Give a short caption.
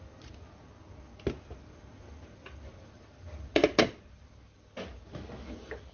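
A few sharp clicks and knocks of kitchen handling around a pot of curry boiling on a gas stove.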